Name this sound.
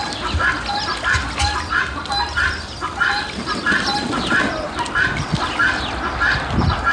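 duck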